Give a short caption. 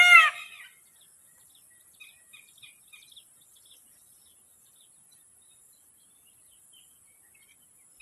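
A bird's loud call.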